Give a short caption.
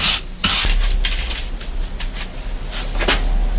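Broom sweeping a floor.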